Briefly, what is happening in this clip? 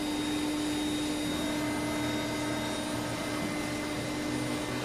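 Laguna SmartShop 1 CNC router running with its vacuum hold-down pumps: a loud, steady hum.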